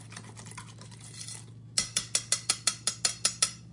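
Thick miso paste being stirred in a stainless steel bowl with a soft scraping. About halfway through come a dozen quick, even metallic clinks of the utensil against the bowl, about six a second, which stop shortly before the end.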